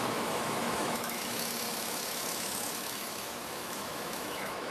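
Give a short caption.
Machine noise from a laser rotary welding workstation: a steady hiss with a low hum, mixed with mechanical clicking and clattering.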